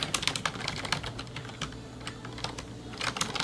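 Typing on a computer keyboard: a quick run of keystrokes, a short lull past the middle, then a few more key presses.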